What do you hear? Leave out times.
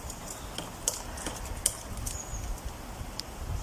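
Black woodpecker pecking and chipping at a tree trunk.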